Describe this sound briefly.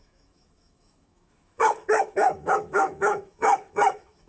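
Tibetan mastiff barking aggressively in rapid runs of deep barks: a short burst of three, a long run of about eleven.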